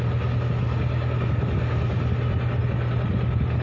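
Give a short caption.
Fishing boat's engine running steadily under way, a constant low hum that holds the same speed throughout.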